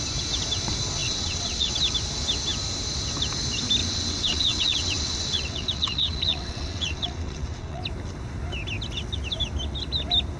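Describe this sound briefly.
Five-week-old chicks peeping: many short, high peeps scattered throughout.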